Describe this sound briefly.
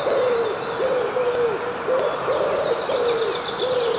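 Early-morning forest birdsong: songbirds sing in bursts of high, quick phrases.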